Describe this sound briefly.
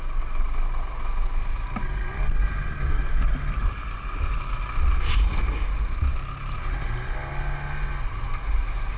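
Motorised inflatable boat under way in choppy sea: a steady engine hum, water splashing and rushing along the hull, and wind rumbling on the microphone, with a few knocks from gear in the boat.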